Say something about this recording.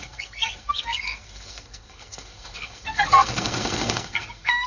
Soundscapes > Nature
Pintades Donzy Le National
A bunch of guinea fowls emitting their strange chuckles. Arguing at ~ 3'50. Recorded at Donzy-Le-National, Bourgogne, France, may 2025 EM272 mics.
chuckle, farm, guinea-fowl, pintade